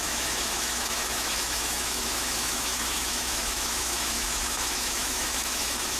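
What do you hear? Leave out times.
Steady rain falling, an even hiss with faint individual drop taps here and there.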